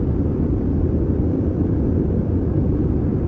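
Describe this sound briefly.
Jet airliner cabin noise during the climb, an even rushing sound of engines and airflow heard from a window seat.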